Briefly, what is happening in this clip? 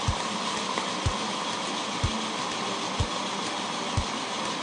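Accucraft Ruby #5 live steam locomotive running in place on rollers: a steady hiss of steam over its turning running gear.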